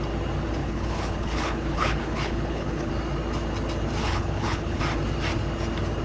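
Kitchen knife cutting down through watermelon flesh into a wooden cutting board, a series of short crisp cuts as parallel slices are scored into the melon half, over a steady hum.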